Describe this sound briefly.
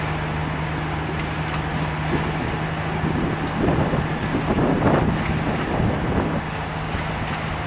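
Freight train of autorack cars rolling past, a continuous rumble of wheels on rail with a steady low hum.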